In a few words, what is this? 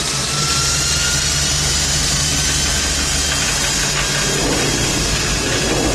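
electric motor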